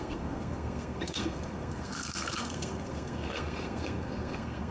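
Someone eating: a few wet mouth smacks and sharp clicks, with a brief noisy rustle about two seconds in.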